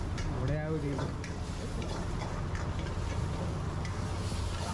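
Food sizzling and frying in a wok as a metal ladle stirs and scrapes it, with sharp clinks of metal on metal scattered through the steady sizzle.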